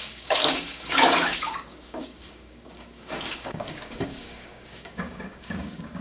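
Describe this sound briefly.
Water wrung from a soaked towel splashing into a plastic bucket as the last water is bailed out of a toilet bowl.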